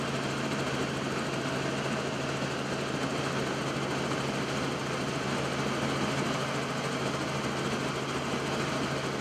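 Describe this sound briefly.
Helicopter in steady flight heard from on board: a constant engine and rotor drone with a strong low hum, unchanging throughout.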